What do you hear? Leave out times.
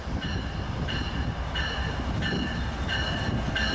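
MBTA diesel commuter train approaching and running past the platform: a low rumble building as it nears.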